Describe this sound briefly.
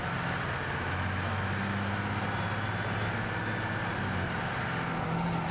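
A fire engine's Detroit Diesel engine running under way, heard from inside the cab, its note shifting in steps as it goes.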